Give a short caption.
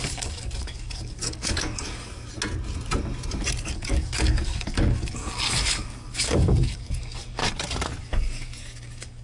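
Hands working on an air handler's refrigerant fitting and sheet-metal cabinet: irregular scrapes, rustles and sharp knocks over a steady low hum.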